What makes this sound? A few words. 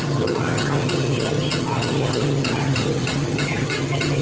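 ticking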